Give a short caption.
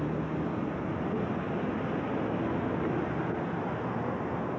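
A SEPTA transit bus running and pulling past close by, over steady street traffic noise.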